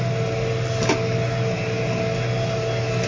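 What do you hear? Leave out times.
New Holland T5.95 tractor's four-cylinder diesel engine running steadily under load while pulling a reversible plough through the field: an even drone with a steady whine over it.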